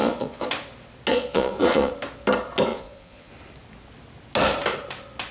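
Steel three-jaw gear puller and adjustable wrench clanking as they are handled on a blower motor's pulley: a run of sharp metal knocks, a pause of over a second, then more knocks near the end.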